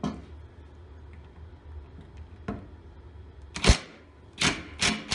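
Tool and parts handling on a sheet-metal workbench while a Pittsburgh two-stage vacuum pump is being unbolted: a few light clicks, then a sharp knock about three and a half seconds in, followed by a quick run of five short rattles.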